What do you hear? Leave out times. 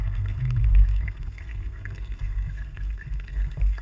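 Underwater rumble of water moving past a speargun-mounted camera housing as the diver swims up.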